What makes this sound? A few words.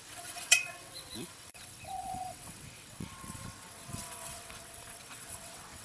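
rural ambience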